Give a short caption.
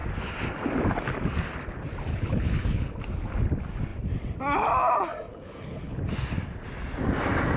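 Surf and splashing water heard at a GoPro right in the breaking waves.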